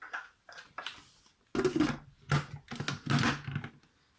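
Plastic lid of a Monsieur Cuisine Plus food processor being fitted onto its steel mixing bowl: light clicks at first, then a run of louder knocks and clatter about halfway through as it is set in place and locked.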